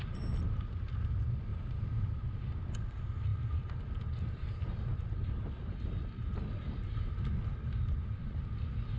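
Steady low wind rumble buffeting the microphone of a camera on a moving bicycle rolling along a paved road.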